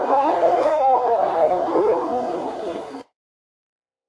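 RC drift car's electric motor revved once with the transmitter trigger. Its whine climbs briefly and then falls steadily as the motor spins down, and is cut off abruptly about three seconds in.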